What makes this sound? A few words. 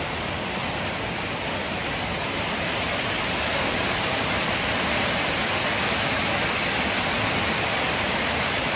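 rain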